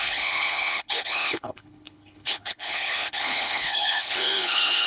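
Cordless drill boring a hole through a thin plastic plate, its motor whine shifting in pitch as the bit bites. It runs, stops about a second in, gives a few short bursts, then runs steadily again from about three seconds in.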